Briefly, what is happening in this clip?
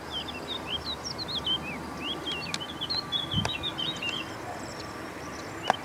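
Small birds chirping, with a few sharp clicks, over a faint background.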